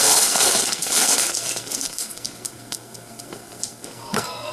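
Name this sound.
packaging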